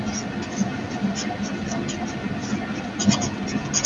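Black marker writing letters on drawing paper: faint, short, irregular strokes of the tip on the paper, a little busier near the end.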